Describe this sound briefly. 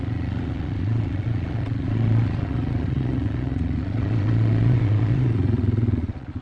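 Quad bike (ATV) engine running under throttle on a dirt track, its note rising and falling as the rider works the throttle.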